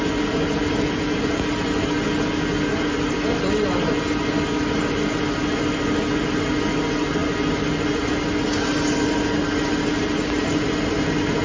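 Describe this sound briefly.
ALCK6163X1500 CNC lathe running steadily during a machining test: a steady hum with several held tones.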